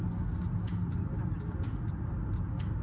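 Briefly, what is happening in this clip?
Steady road noise heard inside a moving car's cabin: low tyre and engine rumble at highway speed.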